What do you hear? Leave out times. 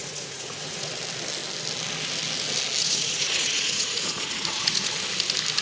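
N-scale model train, a BR 17 steam locomotive model with passenger coaches, rolling along the track with a fast, fine clicking of wheels on rails and a motor whir.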